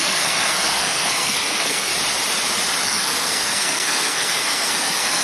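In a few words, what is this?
rushing water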